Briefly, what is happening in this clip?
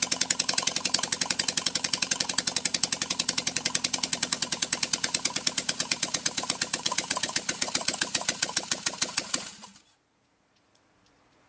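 VW inline-four engine on a test stand, cranked briefly with a large electric drill on the crankshaft pulley.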